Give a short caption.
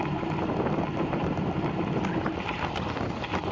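Steady riding noise while moving along a lane: a constant hum with wind buffeting the microphone.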